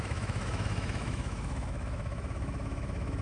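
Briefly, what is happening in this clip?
SYM Attila 125 scooter's air-cooled four-stroke single-cylinder engine idling steadily.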